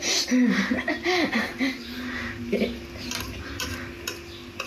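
A metal spoon clicking and scraping against a plate several times while cake is eaten from it, after a few short murmurs from a person in the first second or so.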